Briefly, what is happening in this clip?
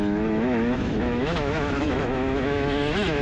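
Enduro dirt bike engine revving hard, its pitch climbing and dropping again and again as the throttle is worked, over constant rough noise.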